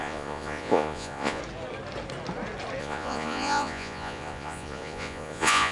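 A metal baseball bat hits a pitched ball near the end: one sharp crack with a short ringing ping. Two sharp knocks come earlier, about a second in, and spectators' voices are heard throughout.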